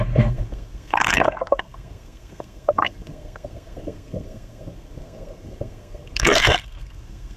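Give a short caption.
Water splashing and sloshing against a camera dipped in and out of the sea beside a boat hull, in irregular bursts, with a quieter steady stretch while the camera is under water.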